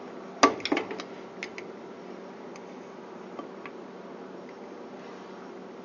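Frigidaire glass cooktop's control knob being turned on: a quick cluster of sharp clicks and light clinks about half a second in, a few fainter ticks after. The rest is a faint steady hum.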